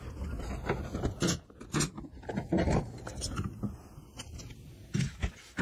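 Pallet-wood pieces and a metal speed square being handled and set down on a wooden workbench: irregular knocks and clatters, the loudest a few sharp knocks about one to two and a half seconds in.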